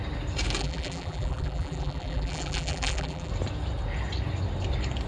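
Cat crunching dry kibble: faint clusters of small crisp clicks, about three bouts, over a low steady rumble.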